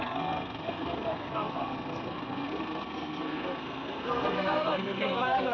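Diesel tractor engine idling steadily as a low hum, under several men talking, with the talk growing louder in the last two seconds.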